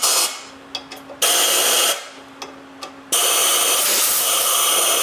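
Long-nosed compressed-air blow gun blasting air through the top holes into the water jacket of a homemade water-cooled Briggs & Stratton engine block, clearing out the cooling chamber. Three bursts of hiss: a short one at the start, another about one and a half seconds in, then a long blast from about three and a half seconds in.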